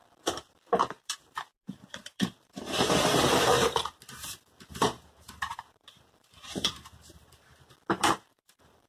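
Rotary cutter drawn along an acrylic quilting ruler, slicing through cotton fabric on a cutting mat: one gritty cut about a second and a half long in the middle, with small clicks and knocks from the ruler and hands before and after.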